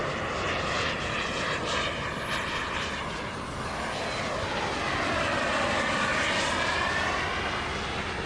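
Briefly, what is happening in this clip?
Radio-controlled model jet's turbine engine running in flight.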